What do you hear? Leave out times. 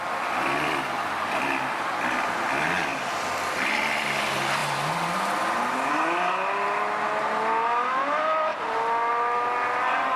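Ferrari F12berlinetta's V12 engine revving in several short blips.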